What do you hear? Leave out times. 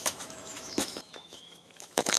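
A climber's shoes and hands scuffing and tapping against granite while moving up and topping out a boulder: a handful of short, sharp scrapes and knocks.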